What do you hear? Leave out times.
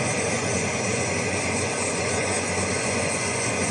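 Pressurised liquid-fuel camping stove burning at full flame, its burner fully heated and glowing: a steady, even roar with a low hum underneath.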